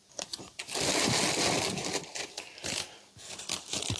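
Clear plastic wrapping crinkling and rustling as it is handled and pulled out of a cardboard box, with a few sharp clicks.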